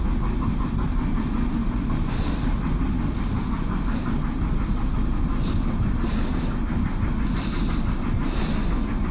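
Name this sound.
train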